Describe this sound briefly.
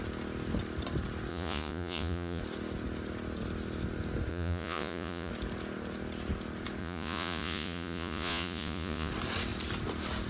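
Small petrol engine driving the highbanker's water pump, running steadily at a constant speed, with scattered clicks and knocks over it.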